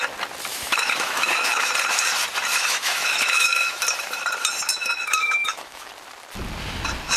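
Jointed metal tent-pole sections clinking and rattling against each other as they slide out of their bag and drop in a pile, with a ringing metallic jangle for several seconds.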